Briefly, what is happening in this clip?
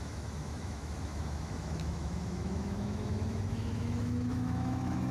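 Engine of a passing vehicle at some distance.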